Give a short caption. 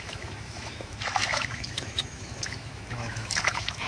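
Hands splashing and sloshing through shallow muddy water, in short irregular bursts.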